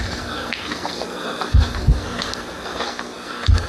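Slow, heavy footsteps: a low thud followed by a softer one, repeating about every two seconds, with a single sharp click under a second in.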